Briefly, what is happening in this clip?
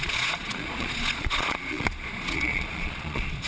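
Racing jet ski engine running hard, its pitch rising and falling as the throttle is worked through the chop and turns. Over it are rushing water spray and wind noise on the helmet microphone, with bursts of spray hiss and a few sharp knocks as the hull slams the waves.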